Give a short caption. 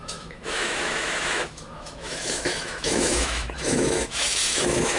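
Two people slurping ramen noodles with broth.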